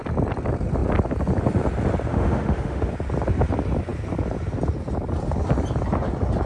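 Volvo A30F articulated dump truck's diesel engine running as the truck drives away, with strong wind buffeting on the microphone.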